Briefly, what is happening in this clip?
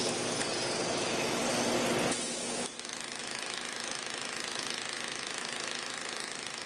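Machine noise from a laser rotary welding workstation: a steady hiss with a low hum, mixed with mechanical clicking and clattering.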